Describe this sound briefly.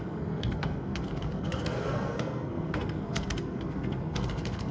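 Irregular clicks of typing on a computer keyboard, over the steady low hum of an electric fan.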